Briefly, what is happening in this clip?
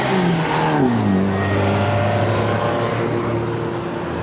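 Car engines revving and passing by, their pitch climbing again and again as they accelerate.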